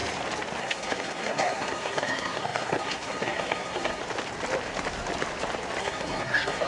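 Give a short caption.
Running footfalls of a large crowd of marathon runners on the road, a steady patter.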